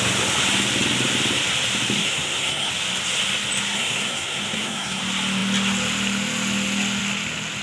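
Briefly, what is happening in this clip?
Shredded cabbage hitting hot oil in a steel wok and frying with a loud sizzle that slowly eases as it cooks.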